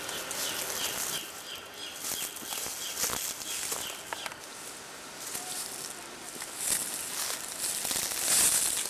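Outdoor ambience in a pine wood: a steady hiss with frequent crackling and rustling of dry pine needles and twigs underfoot, starting suddenly and growing louder near the end.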